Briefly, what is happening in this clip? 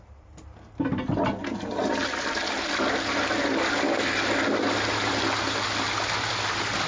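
Victorian Shanks "Reliable" cast-iron high-level cistern flushing: a sharp clunk.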